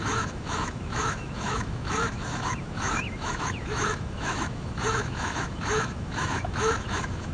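Small hobby RC servos driven by four radio receivers, sweeping their arms back and forth together in short whirring strokes, about two a second. Their steady response shows the receivers are still holding the transmitter's signal.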